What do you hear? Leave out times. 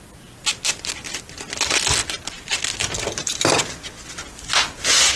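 Utility knife slicing lengthwise through a foam pool noodle.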